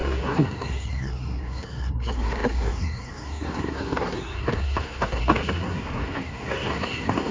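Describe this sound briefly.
Axial SCX24 micro RC crawler's small electric motor and gears whirring in bursts, with its tyres and plastic body clicking and knocking against the scrap wood as it lies on its side and tumbles off the pile.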